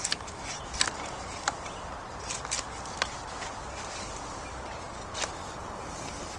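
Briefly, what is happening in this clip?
Blade carving shavings off a wooden stick: about seven short, sharp scraping strokes at irregular intervals, over a steady background hiss.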